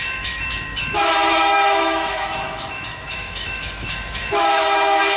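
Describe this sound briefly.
Freight train approaching on diesel locomotives, the lead unit sounding its multi-note air horn in a series of blasts.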